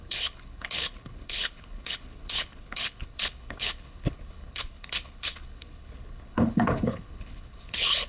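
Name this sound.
vegetable peeler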